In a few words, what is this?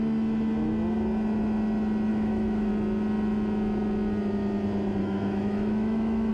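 motorcycle engine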